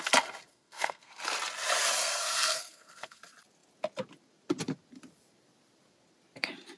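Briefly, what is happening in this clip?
Crinkling and rustling of a paper oatmeal pouch as it is handled, torn and emptied into a steel cup, in a string of short bursts of noise.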